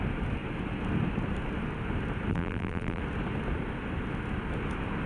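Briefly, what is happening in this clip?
Motorcycle at steady cruising speed: a constant rush of wind and road noise from the moving bike, mostly a low rumble.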